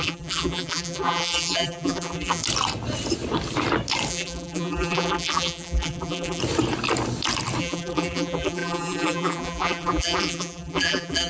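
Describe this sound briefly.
Close-miked slurping and chewing of wide hand-pulled noodles: wet mouth sounds and many short clicks.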